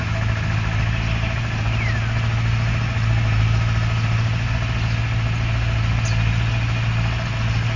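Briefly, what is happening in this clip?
Engine of a walk-behind hand tractor running steadily as it works a flooded rice paddy: an even, unbroken low hum.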